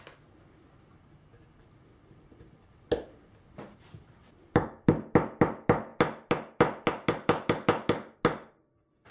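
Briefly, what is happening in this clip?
Cordless drills boring holes in a wooden block.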